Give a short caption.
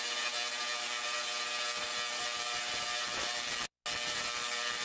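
High-voltage electric arcs discharging onto a performer's raised hands, a loud steady crackling buzz of rapid sparks.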